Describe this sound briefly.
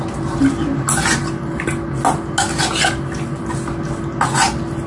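Metal spoon clinking and scraping against a stainless steel mixing bowl as raw chicken wings are tossed in marinade.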